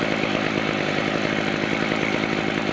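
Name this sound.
chainsaw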